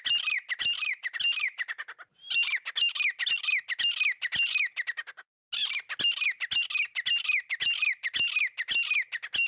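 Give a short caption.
Francolin calling.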